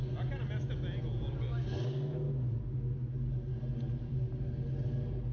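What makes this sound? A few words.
car engine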